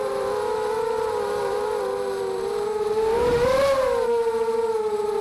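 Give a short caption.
ZMR250 quadcopter's four brushless motors and propellers whining in flight. Several close pitches waver together with the throttle.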